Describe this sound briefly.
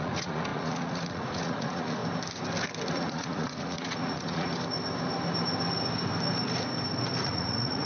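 Plastic packaging film crinkling and rustling in short crackles as it is pulled by hand over the forming collar of a powder packing machine, over a steady low hum.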